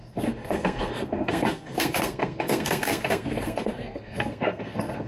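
Cardboard box and packaging being handled: rustling, scraping and many small clicks as a boxed item is pulled out of a cardboard shipping box, with a sharper click near the end.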